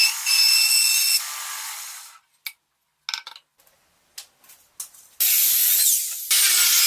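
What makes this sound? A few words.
power saw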